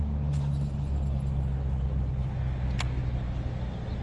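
Steady low hum of an engine running at an even speed. Two sharp clicks come through, about half a second in and about three seconds in.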